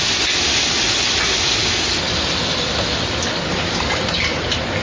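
Water hitting a hot wok of fried tomato and soy sauce, sizzling and hissing over a steadily running gas wok burner; the hiss eases after about two seconds as the sauce comes to the boil. A few light clicks now and then.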